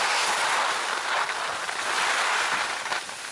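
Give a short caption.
Edges scraping and hissing over packed, groomed snow while riding downhill, swelling and fading with each turn, mixed with wind on the microphone.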